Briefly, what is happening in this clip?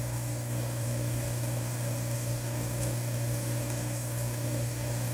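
A steady low hum with a buzzing edge, like a small motor or electrical equipment running, unchanging in level and pitch throughout.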